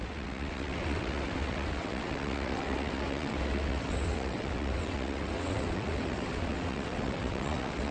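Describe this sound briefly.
Steady low rumble and hum of a long escalator running, mixed with traffic noise.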